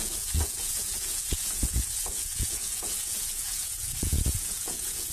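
Chopped onions sizzling in hot mustard oil in a kadai, being lightly fried. A steady hiss runs under irregular knocks and scrapes of a wooden spatula stirring against the pan. The sound cuts out for an instant near the end.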